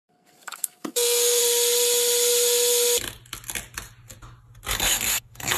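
Electric dual-action polisher running steadily with a constant whine for about two seconds, then stopping abruptly. Scattered rubbing and handling knocks follow over a low hum.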